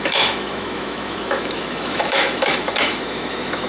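Sharp plastic clicks from the rotary ON/OFF/AUTO selector knob of a GE Spacemaker kitchen clock radio being turned through its positions. There is one click, a faint one about a second later, then three in quick succession about two seconds in.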